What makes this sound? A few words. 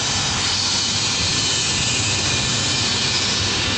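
fusion splicer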